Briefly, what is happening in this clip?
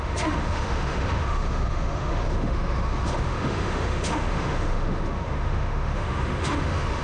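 Semi truck's diesel engine running low while the rig reverses.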